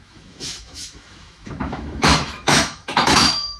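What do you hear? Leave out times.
Click-clack sofa bed's metal hinge mechanism and frame clacking loudly several times in quick succession as the backrest is worked, the last clack with a brief metallic ring. Light fabric rustling comes before it.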